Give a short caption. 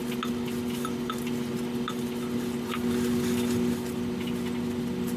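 Hands kneading soft bread dough in a glass bowl: faint squishing with a scattered handful of light clicks against the glass, over a steady low hum.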